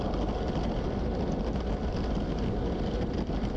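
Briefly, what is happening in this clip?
Continuous rushing wind and rolling noise on the microphone of a camera travelling along a paved path. A faint whine slowly rises in pitch a few times.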